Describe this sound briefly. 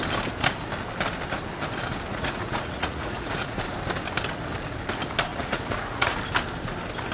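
City street sounds: a steady hum of traffic with frequent, irregular sharp clicks and taps.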